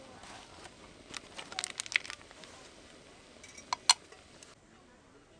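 A few light clicks and knocks: a cluster about two seconds in, then two sharp clicks about four seconds in, over faint background hiss.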